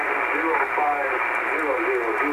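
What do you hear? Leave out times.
Shortwave single-sideband voice reception on 6754 kHz USB: the Trenton military Volmet voice reading aviation weather, thin and narrow-band, over steady static hiss.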